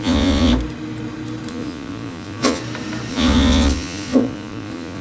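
A snap ring being pressed by hand into the plastic head of a diaphragm vacuum pump: two sharp clicks, one just past halfway and one about four seconds in. Two short, steady hums of about half a second each come at the start and around three and a half seconds in.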